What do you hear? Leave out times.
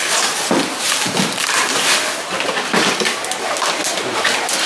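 A cardboard shipping box being opened by hand: flaps and inner cardboard scraping and rustling, with a series of sharp cardboard knocks and clicks.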